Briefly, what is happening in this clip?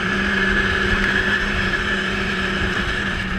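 Snowmobile engine running steadily at speed.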